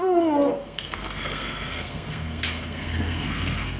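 A person's short voiced sound with a gliding pitch, lasting under a second, then a quiet room with a low steady hum and two brief clicks, the sharper one near the middle.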